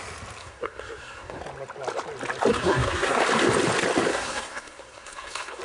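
A hooked silver (coho) salmon splashing at the surface of a shallow river: a short splash at the start, then a longer spell of splashing from about two and a half seconds in.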